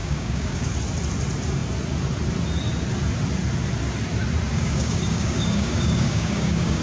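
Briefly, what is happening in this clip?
Steady outdoor background rumble, a low even noise like wind on the microphone or distant traffic.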